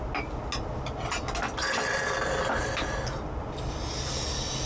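Eating at a table: several sharp clicks of chopsticks and spoons against metal bowls and dishes, then a louder, longer noise of handling food about two seconds in, over a steady low hum.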